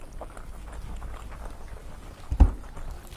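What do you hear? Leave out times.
Close-miked eating with the hand: chewing and wet mouth sounds, and fingers mixing rice on a steel plate, with many small clicks and crackles.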